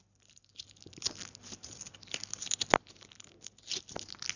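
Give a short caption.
Crunchy bead-filled slime squeezed and pulled apart by hand, giving an irregular run of crunching, crackling pops.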